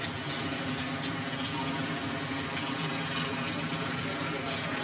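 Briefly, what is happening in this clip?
Vehicle engine idling with a steady, unchanging drone.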